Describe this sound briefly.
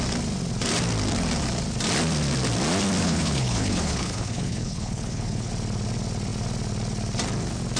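Motorcycle engine revved up and down several times.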